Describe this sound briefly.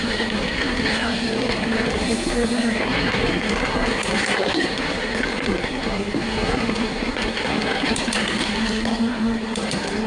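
Mountain bike rolling along a dirt singletrack trail.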